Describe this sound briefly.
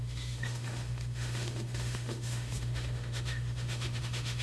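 Crumbled lumps of reformed gym chalk rattling and rasping against a fine stainless-steel mesh sieve as it is shaken to sift out the powder.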